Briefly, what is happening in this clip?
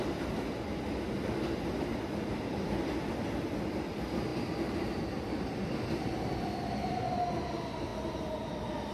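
A New York City Subway F train of R160 cars pulls into an elevated station. The rumble of its wheels on the rails grows steadily louder as it approaches.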